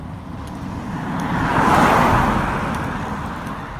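Time-trial bicycle with a rear disc wheel passing close at speed: a whoosh of tyres and wheels that swells to a peak about halfway through and fades as the rider goes away.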